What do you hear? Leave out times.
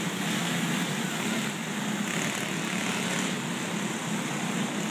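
Several go-kart engines running together as the karts race around an indoor dirt track: a steady, loud engine drone.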